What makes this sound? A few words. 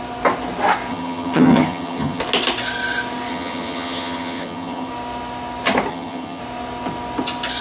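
ultrasonic welder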